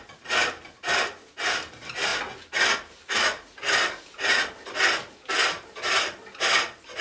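Hook tool cutting wood on a pole lathe: a rhythmic shaving sound, one cut with each downstroke of the treadle, about two a second with short quiet returns between, as the boxy bottom of a turned wooden box is taken down.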